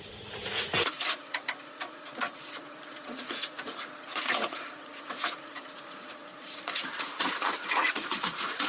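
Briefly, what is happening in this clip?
Scattered small clicks, taps and knocks of hands fitting a router mount onto a CNC machine's aluminium C-beam Z-axis carriage, metal and plastic parts knocking together.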